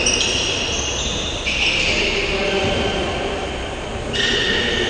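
A futsal game on an indoor court: high-pitched squeaks of players' shoes on the hall floor, several held for a second or more and shifting in pitch, over a low hum.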